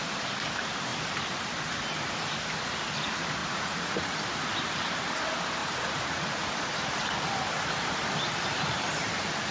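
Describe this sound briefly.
Steady rush of falling water from a pair of jungle waterfalls, an even hiss with no rhythm. A few faint clicks are scattered through it.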